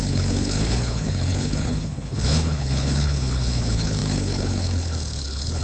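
A WW2 DUKW amphibious truck's GMC straight-six engine pulling the truck along the road. Its pitch climbs, drops sharply about two seconds in, climbs again, sags briefly and rises once more near the end.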